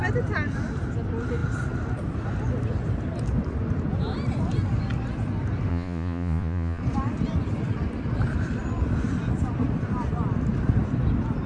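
Outdoor city ambience: a steady low rumble with faint voices of passers-by now and then.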